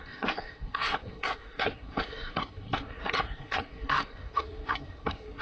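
Scissors snipping worms into small pieces: a quick, irregular series of sharp clicks, about three a second.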